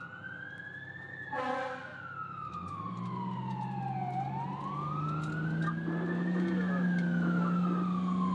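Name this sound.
siren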